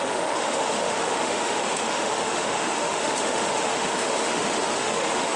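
Running creek water: a steady, even rush with no rhythm, with two faint ticks near the middle.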